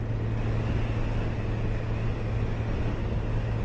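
1987 Kawasaki ZL1000's inline four-cylinder engine running at a steady cruise, heard from the saddle with wind rush over the microphone.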